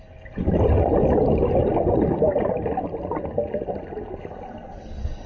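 Scuba diver breathing through a regulator underwater. A long exhalation of bubbles starts about half a second in, a short hiss of inhalation comes near the end, then bubbling starts again.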